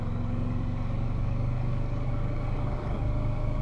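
Motorcycle engine running steadily as the bike rides along, with road and wind noise; the engine note rises slightly over the few seconds.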